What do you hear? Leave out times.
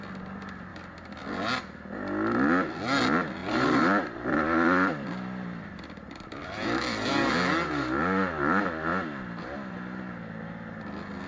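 Dirt bike engine heard close up from on the bike while riding a trail, its pitch rising and falling as the throttle is opened and closed in repeated short bursts, with clattering from the bike over rough ground.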